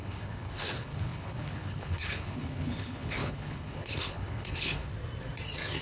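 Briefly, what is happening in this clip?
Stir-frying in a steel wok: food sizzling steadily while a metal spatula scrapes and clinks against the pan many times.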